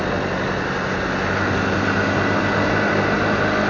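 Motorcycle engine running steadily while riding: a low, even hum over a steady rush of road and wind noise.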